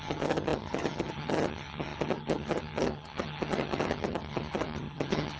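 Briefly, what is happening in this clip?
A fireworks barrage going off.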